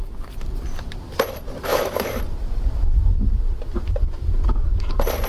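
Small metal pieces clinking together with a short bright ring, in two brief clusters about one and a half and five seconds in, over wind rumbling on the microphone.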